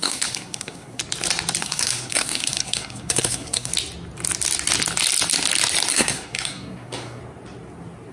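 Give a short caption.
Wrapper of a bar of Lifebuoy soap crinkling and tearing as it is opened and peeled off by hand.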